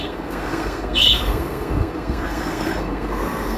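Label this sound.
chirp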